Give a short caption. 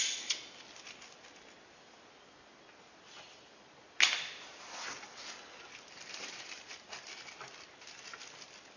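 Unpacking handling noise: a plastic bag of small welding-set tools crinkling and hard parts being set down on a corrugated plastic sheet, with several sharp clacks spread through.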